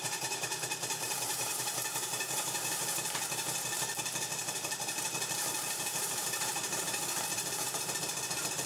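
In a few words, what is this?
model steam engine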